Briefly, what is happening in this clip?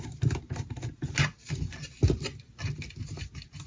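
Screwdriver turning screws out of a vintage ITT rotary telephone's metal chassis, with the phone's small parts being handled.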